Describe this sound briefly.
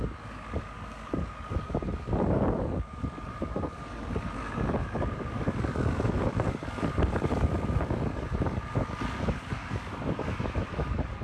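John Deere 280 skid steer's 4.5-litre four-cylinder Powertech diesel running as the machine drives and turns, with a steady whine over the engine.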